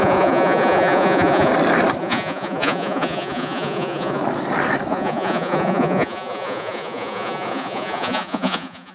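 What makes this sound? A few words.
skateboard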